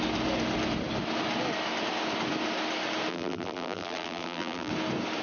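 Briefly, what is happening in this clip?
Fire truck's engine running steadily to power the turntable ladder, a continuous mechanical hum with a steady drone.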